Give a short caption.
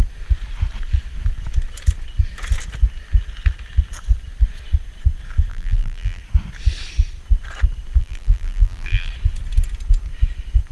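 A 1990 Peugeot Hurricane rigid mountain bike ridden on dirt singletrack, heard from a chest-mounted camera.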